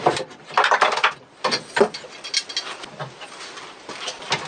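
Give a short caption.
Irregular clicks and knocks of bar clamps being worked on a wooden table frame.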